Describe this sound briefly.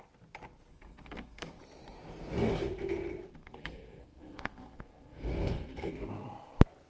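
Handling noises of electrical wiring work: scattered clicks, knocks and short rustles as insulated wire is handled at a breaker panel and pulled from spools.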